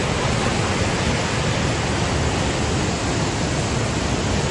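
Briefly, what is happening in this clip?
Johnston Creek's white water rushing through the canyon's rapids and a small cascade as a steady rush of noise.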